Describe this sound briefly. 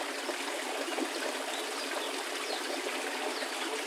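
Running water trickling steadily, with many small splashes and droplets throughout, like a small garden waterfall spilling into a pond.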